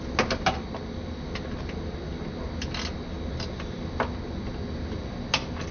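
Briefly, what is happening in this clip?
Sharp metal clicks and clinks of hand tools and small bolts and washers being handled, about half a dozen at irregular intervals.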